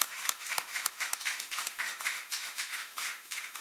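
A small audience applauding, with a few loud individual claps standing out over the rest, thinning out near the end.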